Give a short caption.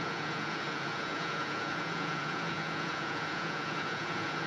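Metal lathe running, turning a metal part.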